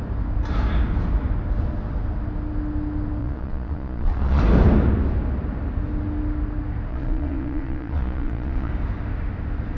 Mühlauhafen, Mannheim, Deutschland - Saturday morning in the harbour
A comparatively quit morning in the container harbour. Large container-harbour crane and associated machinery moving on the opposite side of the harbour basin. Containers being hauled on ships.The crane moving up and down along the quay. To the right motor vehicles passing over a bridge. Calls of Common Black-headed Gulls (Chroicocephalus ridibundus) can be heard calling as they fly around in the harbour. At 4 min in the recording the call of a Grey Heron (Ardea cinerea) and at 4 min 05 sec, the flight call of a migrating Tree Pipit (Anthus trivialis). Recorded with a Sound Devices 702 field recorder and a modified Crown - SASS setup incorporating two Sennheiser mkh 20